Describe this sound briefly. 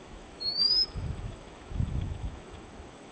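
White-capped redstart calling.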